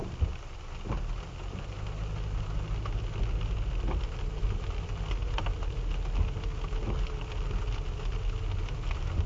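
Rain pattering on the car's windshield and body, heard from inside the cabin, over the low rumble of the Subaru Impreza, which grows about one and a half seconds in as the car starts creeping forward on the wet road.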